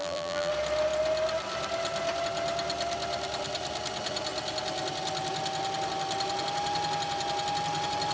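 Electric sewing machine running steadily as it stitches a straight seam through folded fabric. Its motor tone climbs slowly in pitch as it goes.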